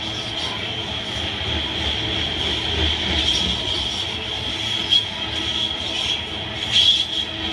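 Freight train of tank cars rolling past close by: a steady rumble of steel wheels on rail under a continuous high wheel squeal. Two sharper squeals stand out, one about five seconds in and a louder one near the end.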